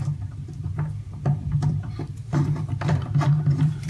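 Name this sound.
drain stopper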